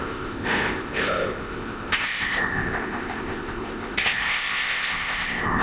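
Lifter straining through heavy barbell bench-press reps: sharp breaths, then two long forceful hissing exhales. Each exhale starts with a sharp clack, about two seconds in and again about four seconds in.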